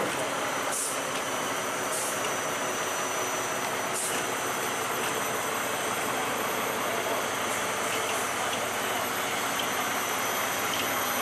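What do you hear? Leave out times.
Heavy vehicle engine running steadily as it moves a hydraulic boat trailer, carrying a fishing boat, down a launch ramp into the water. A few short clicks sound over it.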